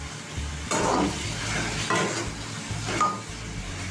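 Pointed gourd pieces stir-frying in hot oil in a pan: a steady sizzle, with the spatula scraping the pan three times about a second apart, the last scrape ringing briefly.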